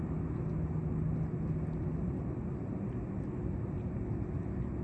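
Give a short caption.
Steady outdoor traffic rumble.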